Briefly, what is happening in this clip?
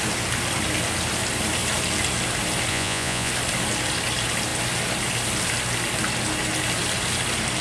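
Steady, even background hiss with a water-like sound and a faint low hum underneath. There are no calls from the perched belted kingfisher.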